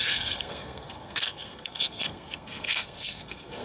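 String being threaded through the holes of trellis netting: a run of short, quiet rustling scrapes as the string and mesh rub together.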